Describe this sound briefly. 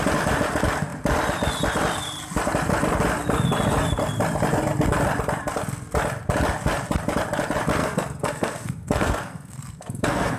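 Fireworks display: a dense, continuous barrage of crackling bangs and aerial shell bursts, with short falling whistles now and then.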